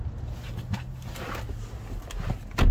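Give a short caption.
Getting into a 2020 BMW X5 through the driver's door: rustling and handling.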